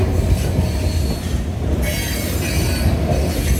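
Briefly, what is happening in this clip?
Covered hopper cars of a Hartwell Railroad freight train rolling past close by, their wheels rumbling steadily on the rails. High-pitched wheel squeal rises again and again.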